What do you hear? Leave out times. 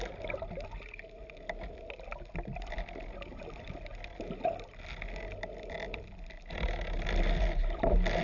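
Muffled underwater water noise picked up through a GoPro's waterproof housing, uneven with a low rumble and a few sharp knocks.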